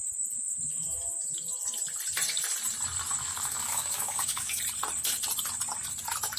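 Split milk, soft curds and whey, poured from a steel pot through a cotton cloth into a bowl, the liquid splashing and gurgling steadily: straining the chhena from the whey. The pour grows fuller and louder about two and a half seconds in.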